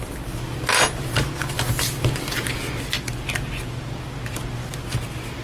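Pages of a paper sticker book being flipped and handled on a desk: a sharp paper rustle about half a second in, then scattered light clicks and rustles. A faint steady low hum runs underneath.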